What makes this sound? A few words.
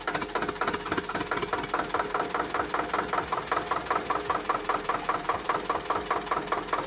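tractor engine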